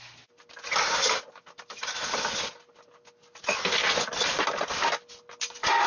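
A heavy half-built chicken coop of plastic shed panels on a plastic shed floor being shoved and turned around, scraping and creaking in four bursts, with a sharp knock about five and a half seconds in.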